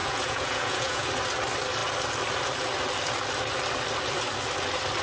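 Stir-fried broccoli and carrots sizzling steadily in a frying pan on the hob.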